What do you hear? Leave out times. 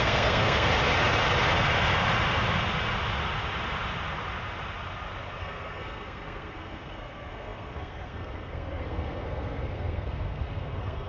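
Jet airliner passing close by on the airport runway.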